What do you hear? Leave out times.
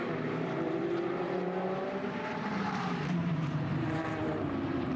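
Several sports-prototype and GT race cars passing at racing speed. Their engine notes overlap, rising under acceleration and falling away as each car goes by.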